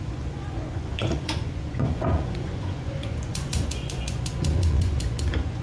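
Cooking oil glugging out of a plastic bottle into a frying pan: a few knocks, then a quick run of sharp clicks as the bottle lets in air, over a steady low hum.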